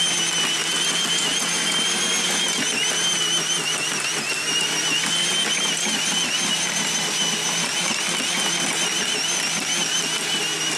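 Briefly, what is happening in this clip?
Small corded electric garden tiller (rotary cultivator) running as its tines dig into turf and hard soil. The high motor whine wavers in pitch as the blades meet resistance.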